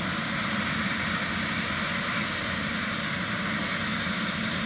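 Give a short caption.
Eurocopter EC155 medical helicopter's twin turboshaft engines running up during start-up.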